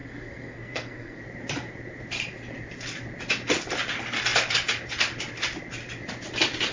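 Small clicks and scrapes of a screwdriver working a light switch's terminal screws and of wires and plastic wire nuts being handled. They come thickest in the second half, over a faint steady high whine.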